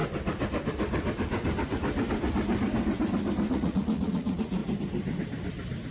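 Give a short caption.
Ivatt Class 2MT 2-6-2 tank steam locomotive working hard with a train.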